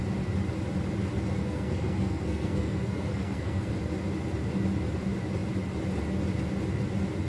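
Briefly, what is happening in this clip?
Steady low rumble with a faint hum from a running kitchen range hood fan over lit gas burners.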